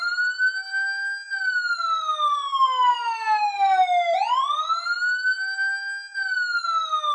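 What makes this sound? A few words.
siren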